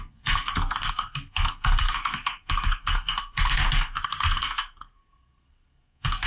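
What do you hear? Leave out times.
Typing on a computer keyboard.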